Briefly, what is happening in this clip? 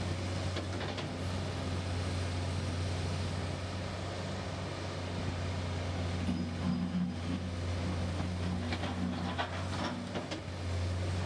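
Komatsu PC228US LC excavator's six-cylinder diesel engine running steadily under hydraulic working load, a constant low hum.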